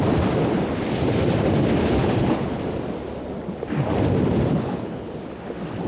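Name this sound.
ocean waves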